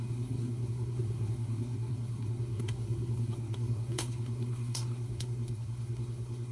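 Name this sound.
background hum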